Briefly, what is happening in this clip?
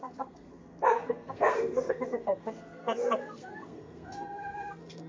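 Aseel gamefowl, a rooster and a hen, clucking in short repeated calls.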